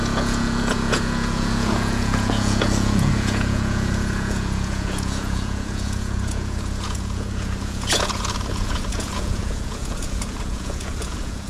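Bicycle being ridden: a steady low rumble from the ride with scattered clicks and rattles, a sharper rattle about eight seconds in, and the rumble easing off near the end.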